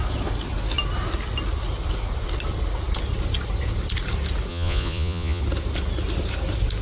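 Eating at the table: chopsticks and spoons clicking against porcelain bowls a few times, sharp and scattered, with chewing over a low steady rumble.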